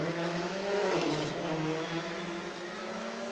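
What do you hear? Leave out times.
Rally cars driving flat out on a tarmac stage: engines revving high, with pitch rising through the gears and dropping as each car brakes and passes.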